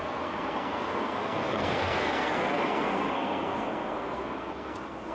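A road vehicle driving past: its tyre and engine noise swells to a peak about two seconds in, then slowly fades.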